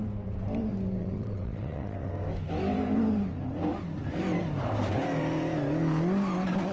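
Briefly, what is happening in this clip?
Ford Sierra RS500 Cosworth rally car's turbocharged four-cylinder engine being driven hard, its pitch rising and falling again and again with throttle and gear changes as the car slides through corners on loose gravel, with the hiss and spray of the tyres on the gravel.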